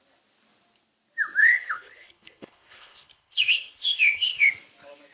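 Caged drongo (srigunting) singing clear whistles after a short silence: a couple of slurred notes, then a falling run of higher notes, then a quick series of short down-slurred whistles, about three a second, near the end.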